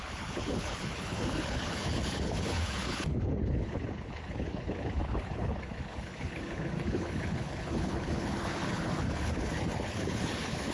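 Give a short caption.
Wind buffeting the microphone over the running noise of a 4x4 driving off-road.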